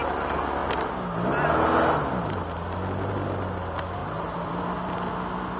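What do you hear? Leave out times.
Triumph Roadster's four-cylinder engine running in a slow drive.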